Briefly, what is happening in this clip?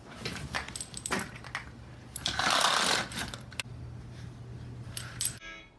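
Light metallic clinks and jangling.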